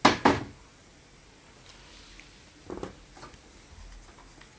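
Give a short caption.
A few dull knocks and bumps from objects being handled.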